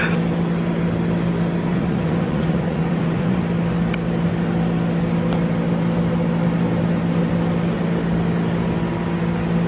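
Room air conditioner running with a steady low hum, and a couple of faint clicks.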